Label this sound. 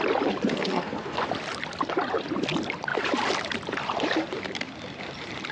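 kayak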